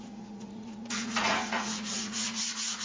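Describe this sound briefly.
Hands working a ball of bread dough on a countertop, faint over a steady low hum.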